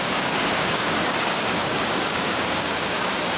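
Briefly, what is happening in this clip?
Floodwater rushing steadily over a submerged causeway, spilling over its concrete edge.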